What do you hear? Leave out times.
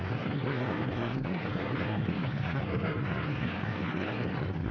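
Deep, continuous rumble of a nuclear explosion, a dense steady noise with no break or separate blasts.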